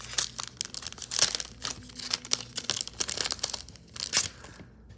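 Foil wrapper of a Yu-Gi-Oh booster pack crinkling and tearing as it is ripped open by hand, a dense run of crackles that dies away about a second before the end.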